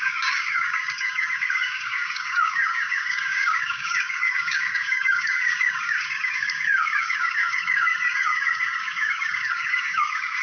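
Hydrophone recording of salmon underwater: a dense chorus of short, downward-sliding chirps, many overlapping, over a steady hiss. It sounds thin, with no bass.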